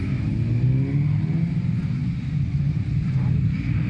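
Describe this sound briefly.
Motorcycle engines of mixed kinds, sport bikes and cruisers, running as a stream of bikes rides past one after another, engine pitch rising again and again as riders accelerate away.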